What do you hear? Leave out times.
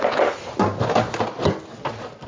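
A dog whining in three high whimpers.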